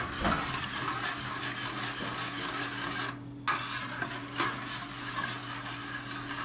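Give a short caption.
Wire whisk beating a thin egg-and-milk mixture in a stainless steel bowl.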